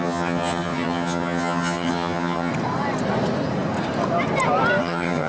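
Youth soccer game ambience: children's and spectators' voices calling out across the field, growing louder in the last couple of seconds, over a steady outdoor background hiss. A few short, sharp taps are heard.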